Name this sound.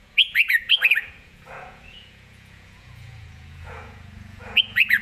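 bulbul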